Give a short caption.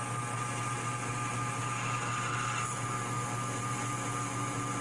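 Logan 2955V variable-speed metal lathe running under power, turning a metal workpiece while a carbide insert tool takes a cut. A steady hum from the motor and drive, with a hiss over it.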